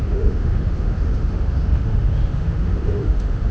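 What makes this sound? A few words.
dove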